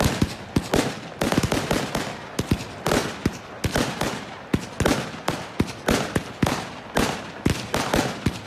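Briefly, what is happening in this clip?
Fireworks display.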